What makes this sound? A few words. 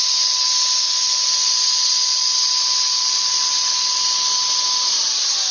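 paint sprayer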